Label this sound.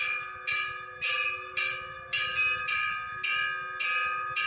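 temple bell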